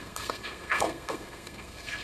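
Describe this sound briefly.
Paper pages of a spiral-bound colouring book being turned and handled: a string of short rustles and flaps.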